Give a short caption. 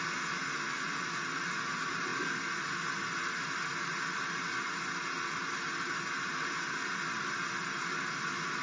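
Steady hiss of background noise.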